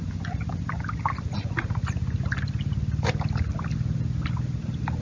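Hands squelching and splashing through shallow mud and water, making scattered small wet clicks and sloshes as they feel for catfish in the mud, over a low steady rumble.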